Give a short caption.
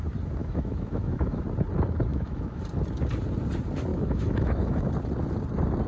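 Wind buffeting the microphone of a camera filming from a moving car, over a low road-noise rumble.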